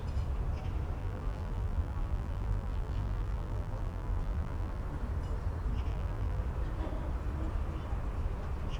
Bruno-Apitz-Straße, Berlin Buch, Deutschland - residential area, Sunday evening ambience
Berlin Buch, residential area (Plattenbau), inner yard, domestic sounds, some magpies, dogs, kids playing, Sunday early evening ambience in late Summer
(Sony PCM D50, Primo EM272)